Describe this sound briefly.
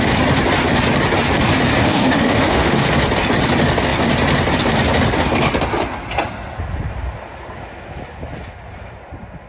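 A WAP7 electric locomotive sounding its horn in three blasts.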